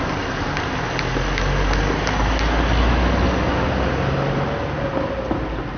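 A car passing on the street, its low rumble swelling for a few seconds and then fading. A run of sharp clicks sounds over the first half.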